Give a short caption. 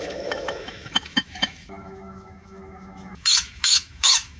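Propane torch flame running steadily into a small firebrick forge, heating a knife blade.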